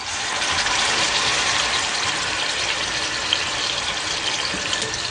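Seasoned chicken drumsticks and thighs sizzling and crackling in hot canola oil as they sear. The sizzle swells in the first second as pieces are laid into the oil with tongs, then holds steady.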